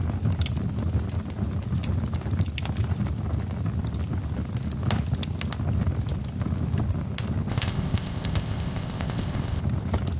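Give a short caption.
Small flames burning on the melted plastic remains of a mini fan, crackling with scattered sharp pops over a steady low rumble.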